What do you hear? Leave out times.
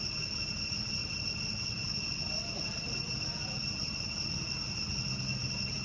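Steady, high-pitched buzzing drone of cicadas, unbroken and even in level, over a low rumbling background.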